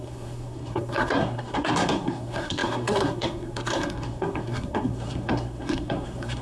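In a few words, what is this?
screwdriver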